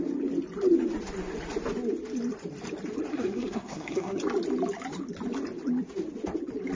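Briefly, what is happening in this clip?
A group of domestic pigeons cooing continuously, several birds overlapping in a low, rolling coo.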